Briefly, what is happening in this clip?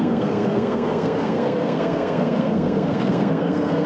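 Several winged sprint cars' V8 engines racing on a dirt oval. The engine note keeps rising and falling as the cars accelerate and lift, overlapping as the pack goes by.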